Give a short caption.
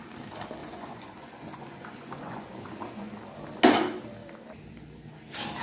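Chili chicken sauce bubbling at the boil in an aluminium kadai.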